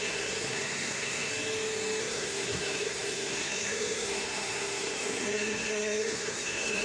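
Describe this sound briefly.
Bissell PowerForce bagged upright vacuum cleaner running on carpet as it is pushed along. A steady motor hum sits over the rush of air, swelling slightly in loudness as it moves.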